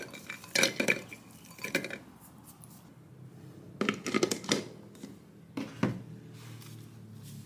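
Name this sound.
food chopper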